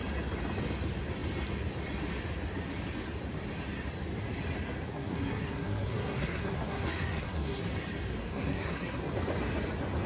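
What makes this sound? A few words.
freight train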